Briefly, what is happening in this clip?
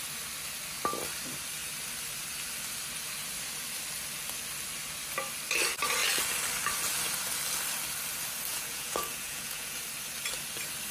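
Meat and sliced ginger sizzling steadily in a wok, with a metal spatula scraping and knocking against the pan now and then as the food is turned.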